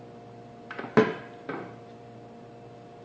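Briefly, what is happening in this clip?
Scattered clinks and knocks of a benchtop centrifuge's plastic housing and metal base being handled and set down while it is taken apart, about six in all.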